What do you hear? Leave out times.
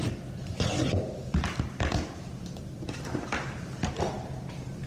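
Plastic sand toys being handled and knocked against a tabletop: irregular taps and thunks.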